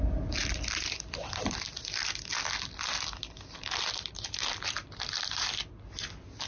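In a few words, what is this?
plastic bag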